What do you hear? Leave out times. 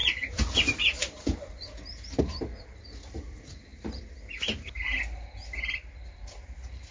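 Newly hatched common pheasant chicks peeping: many short, high chirps, repeated on and off. A few knocks and rustles in the wood shavings come in between.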